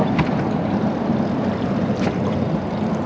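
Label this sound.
wind and water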